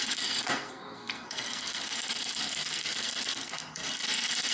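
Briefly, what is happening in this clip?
Industrial lockstitch sewing machine stitching a fabric seam in several runs.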